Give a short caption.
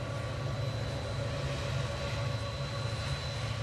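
HO scale model freight train running past, its sound-equipped SD24 diesel locomotive models giving a steady, pulsing low engine rumble with a few steady whining tones above it.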